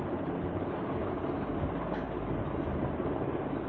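Steady rushing background noise with no speech in it, and a faint click about two seconds in.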